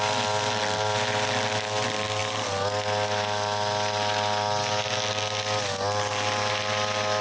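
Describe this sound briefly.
Backpack brushcutter engine running at high revs while cutting grass.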